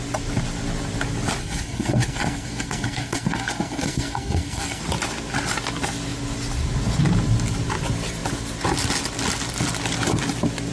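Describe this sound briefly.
Cardboard product box being handled and opened by hand: irregular taps, knocks and scrapes of the flaps and carton.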